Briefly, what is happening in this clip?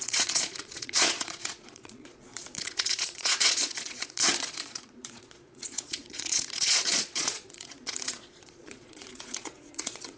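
Foil wrappers of 2023 Topps Chrome baseball card packs being torn open and crinkled, in repeated irregular bursts of crackling rustle.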